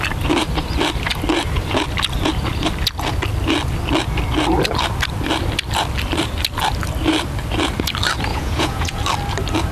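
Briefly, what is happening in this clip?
A man chewing a mouthful of grilled fish and rice close to a clip-on microphone.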